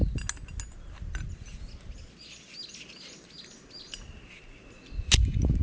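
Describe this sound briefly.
Steel scaffold pipe and locking pliers handled together.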